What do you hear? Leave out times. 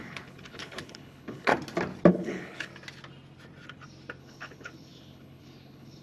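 Hands working a plastic wiring-harness connector and wires around a tractor engine's ECM: scattered clicks and knocks of plastic and metal.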